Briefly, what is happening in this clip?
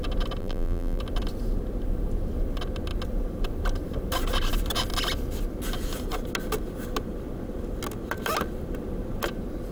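Vehicle rolling slowly over a dirt lot in strong wind, heard from inside the cab: a steady low rumble and faint hum, with bursts of crackles and sharp clicks.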